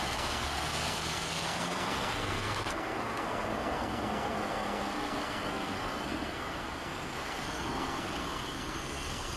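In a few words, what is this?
interurban car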